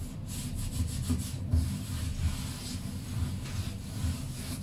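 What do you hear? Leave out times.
A cloth wiping a ceramic-tiled countertop, rubbed back and forth over the tiles in uneven strokes.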